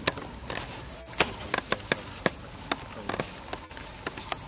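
Dry fallen leaves crackling: a string of about a dozen sharp, irregular clicks.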